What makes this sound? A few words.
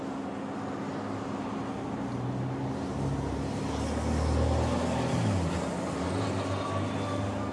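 train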